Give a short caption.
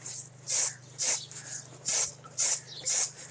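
Raw rice being cleaned by tossing it in a steel plate.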